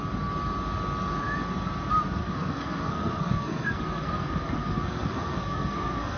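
Passenger trains standing at a station platform with their engines and on-board equipment running: a steady low rumble under a steady high whine.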